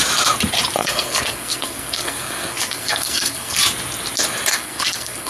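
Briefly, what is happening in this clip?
Jindo dog chewing and biting into watermelon rind: faint, scattered wet crunches and clicks.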